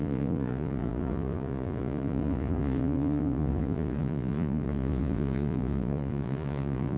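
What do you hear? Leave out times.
Bus heard from inside the passenger cabin pulling away.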